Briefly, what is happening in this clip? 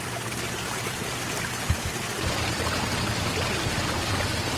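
Water trickling and splashing steadily into a garden pond, with a low steady hum beneath and a few faint clicks.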